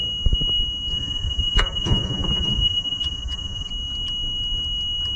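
Continuous high-pitched warning buzzer from an aerial lift's control panel, sounding with the power switched on while its engine, out of propane, does not start. A few sharp clicks and knocks from the controls are heard over it.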